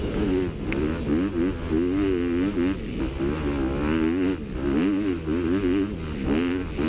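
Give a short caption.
Motocross bike engines revving, the pitch climbing and dropping over and over as the throttle opens and shuts.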